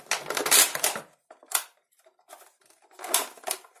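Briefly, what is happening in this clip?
Plastic bottle crinkling and rustling in the hands in short bursts.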